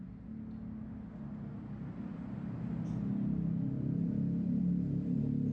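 A motor vehicle engine running, growing louder from about two and a half seconds in.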